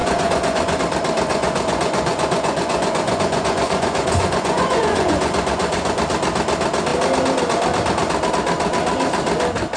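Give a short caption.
CNY E960 computerized embroidery machine stitching a design, its needle running in a fast, steady rhythm.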